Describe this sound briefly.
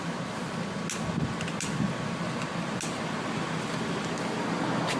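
Long-nosed butane utility lighter clicking.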